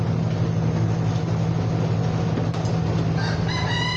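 Refrigeration vacuum pump running with a steady, loud hum, evacuating air and moisture from the air conditioner's refrigerant circuit before it is charged with R32. A short high-pitched sound joins it near the end.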